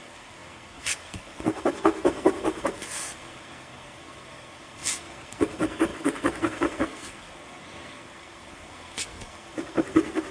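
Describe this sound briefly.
A penny scratching the coating off a lottery scratch-off ticket in four short bouts of quick back-and-forth strokes, each bout opening with a sharp tap.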